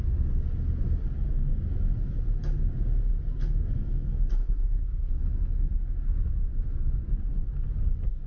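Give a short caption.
Steady low rumble of a double-decker bus on the move, its engine and road noise heard from on board.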